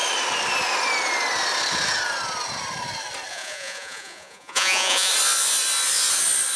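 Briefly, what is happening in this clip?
Handheld circular saw cutting through steel roofing strips, a harsh high grinding as the blade bites the metal.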